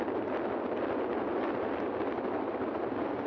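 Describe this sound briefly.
Wind and rain rushing over the microphone while travelling along a wet road: a loud, steady, crackling rush with no let-up.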